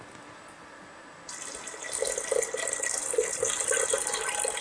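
Water poured from a glass jug into a pressure cooker holding soaked whole urad dal, splashing and trickling steadily. It starts about one and a half seconds in.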